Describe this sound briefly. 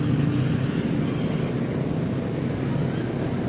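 Motor vehicle engine running close by.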